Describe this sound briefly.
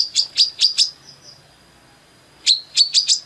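Female brown-throated sunbird (kolibri kelapa) calling in short, rapid bursts of sharp high chirps.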